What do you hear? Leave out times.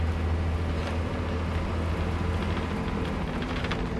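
Bus engine running steadily, heard from inside the cabin while on the move.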